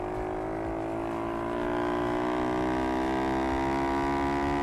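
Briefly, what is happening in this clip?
Minibike engine at high revs heard from the rider's helmet camera.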